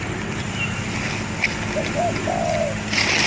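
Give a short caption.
A spotted dove cooing.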